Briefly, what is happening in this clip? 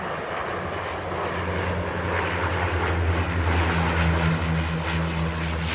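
Firefighting water bomber's propeller engines running loud and steady as the plane skims the lake scooping water, the engine pitch shifting a little.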